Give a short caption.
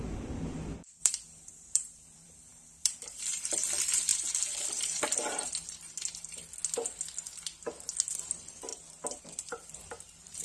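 A wooden spatula clicks and scrapes against a nonstick frying pan while a little oil fries dried chillies and cumin.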